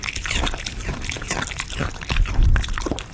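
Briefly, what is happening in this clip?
A knife slicing through a fresh cucumber onto a wooden cutting board, picked up close.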